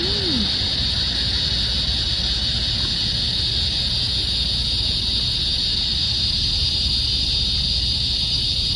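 Steady chorus of evening insects, an even high-pitched drone, over a low steady rumble.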